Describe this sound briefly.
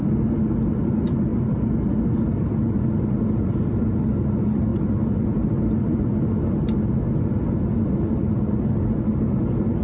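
Steady low cabin roar inside a Boeing 737 MAX 8 in flight, from airflow and its engines, with a faint steady high tone above it.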